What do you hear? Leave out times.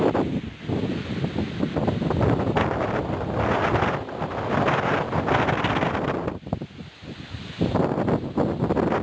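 Strong storm wind gusting hard against the phone's microphone, a loud rushing noise that surges and falls with each gust.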